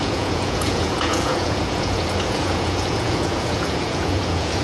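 Chicken curry simmering in a pan while a steel spoon stirs it, with one light clink of the spoon about a second in.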